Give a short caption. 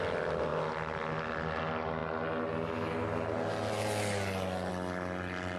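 A field of Kawasaki Ninja 300 race bikes, their parallel-twin engines held high in the revs, going past one after another. The engine notes rise and fall in pitch as each bike passes, with several loud close passes.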